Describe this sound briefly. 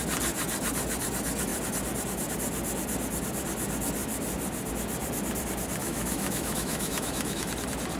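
Graphite pencil rubbing on drawing paper in rapid, continuous back-and-forth shading strokes.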